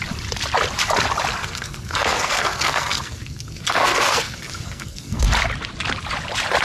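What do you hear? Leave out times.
Shallow muddy water splashing and sloshing in irregular bursts as hands and feet churn it while groping for fish.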